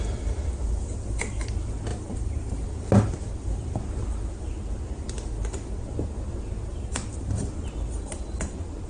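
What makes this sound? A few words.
connectors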